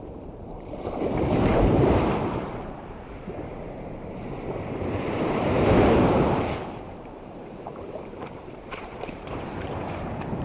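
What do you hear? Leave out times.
Surf breaking on a sand-and-shingle beach.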